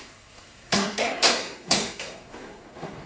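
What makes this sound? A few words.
washer panel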